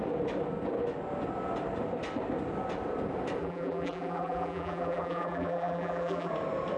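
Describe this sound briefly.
Tokyu 2000 series electric train running, heard from inside the carriage: a steady rumble and drone with scattered clicks of the wheels over rail joints.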